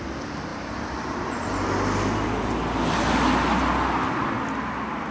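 A car driving past on the road, its noise building, loudest a little after halfway, then fading away.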